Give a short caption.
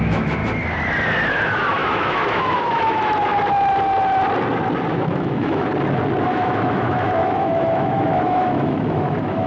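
Jet aircraft engine noise.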